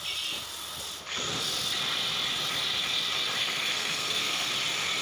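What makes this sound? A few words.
plasma cutter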